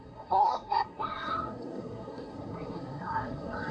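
Minelab Equinox 800 metal detector sounding target tones as its coil is swept back over a target that reads 7 and 8: two short beeps that waver in pitch, then a longer, higher beep, all within the first second and a half. A few faint rising chirps follow later.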